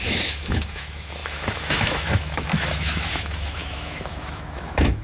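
Small clicks and rustles of a person climbing out of a car over a low steady hum, then a car door shutting with one solid thump about five seconds in.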